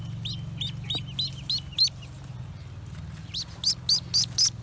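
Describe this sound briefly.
Ducklings peeping.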